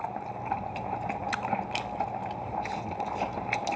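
Wet, clicky smacking and slurping as a person sucks and chews a piece of boiled octopus, in irregular clicks several times a second. Under it, a hot pot bubbles steadily on a portable gas burner.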